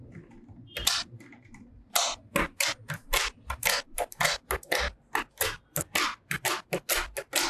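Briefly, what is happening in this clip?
Magnetic balls clicking and snapping into place in quick runs of sharp clicks. Between the runs come stretches of rattling scraping as rows of balls are slid and pressed along with a clear plastic strip.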